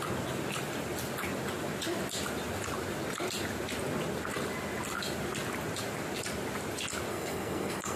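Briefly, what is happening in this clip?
Crunchy biting and chewing of firm, unripe green mango slices: irregular crisp crunches over the whole stretch.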